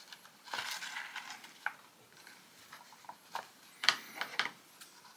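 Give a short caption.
Intermittent paper rustling and handling noises from a hand-sewn paper notebook on a cutting mat, with a few sharp clicks and taps scattered through.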